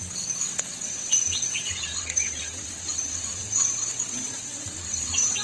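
Wind chimes ringing softly over a low held tone that shifts pitch in steps, with scattered bird chirps: a layered nature-relaxation soundtrack.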